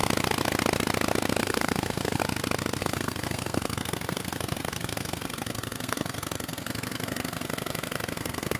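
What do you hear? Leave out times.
1915 Harley-Davidson V-twin engine running with a rapid, uneven firing beat at a fast idle.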